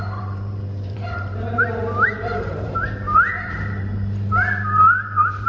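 A person whistling a string of short, rising notes at a pet dog, with a quick run of them near the end. Between the whistles a dog whines softly.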